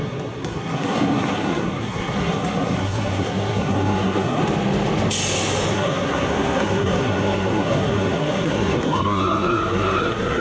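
New E-One fire pumper trucks' diesel engines running as the trucks pull away, with a brief hiss of released air about halfway through. Near the end a siren starts up, rising in pitch.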